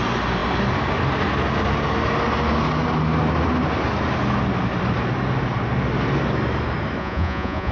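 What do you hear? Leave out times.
Road traffic at an intersection: cars and trucks passing.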